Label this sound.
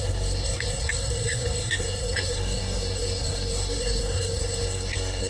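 insects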